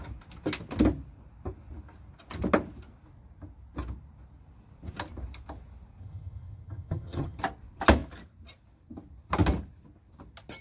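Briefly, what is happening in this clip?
The plastic front grille of a crash-damaged 2007 Chevrolet Impala being wrenched and pried out by hand: irregular plastic clicks, knocks and clunks as it resists.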